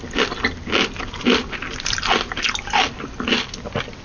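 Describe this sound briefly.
Close-miked eating sounds: chewing and slurping wide, sauced hand-pulled noodles, with many sharp, irregular wet mouth clicks and crunchy bites.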